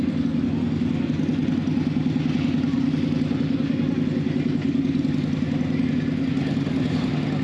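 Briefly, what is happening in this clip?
Engines of American show cars running at low speed as they drive out, a loud, steady, deep engine sound.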